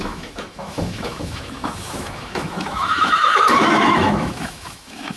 Stoppenberg, Essen, Deutschland - essen, bruch street, horse stable
Auf einem Reiterhof in einem Pferdestall. Der Klang der schnaubenden Heu essenden Tiere, Pferdeschritte auf dem Steinboden des Stalls.
Inside a horse stable on a horse barn.
Projekt - Stadtklang//: Hörorte - topographic field recordings and social ambiences
Essen, Germany, March 2014